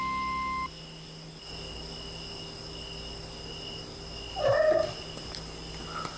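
Ragdoll cat meowing at an insect on the wall, the call of a cat that has spotted prey it wants to catch. One louder, bending meow comes about four and a half seconds in, then a fainter, higher call about a second later.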